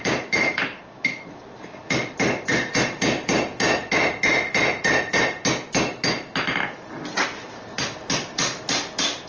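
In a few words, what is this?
hammer on anvil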